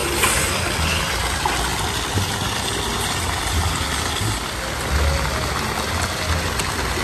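Wind buffeting the phone's microphone: a steady hiss with irregular low rumbles.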